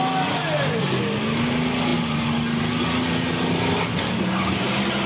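Several demolition derby cars' engines revving hard at once, a loud, steady din with engine pitch rising and falling.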